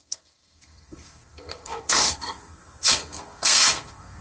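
Three short bursts of compressed air hissing at a tire valve stem, the last one the longest, as the tire pressure is checked and topped up, followed by a click near the end.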